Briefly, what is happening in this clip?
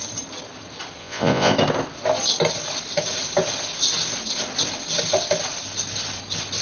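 Oil sizzling in a stainless steel pan while a wooden spatula stirs and scrapes, with repeated clicks and knocks.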